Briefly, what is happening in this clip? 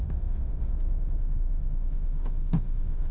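Suzuki Mehran's small three-cylinder petrol engine running as the car drives in slow city traffic, heard from inside the cabin; a steady low drone whose note shifts a few times as it speeds up and slows.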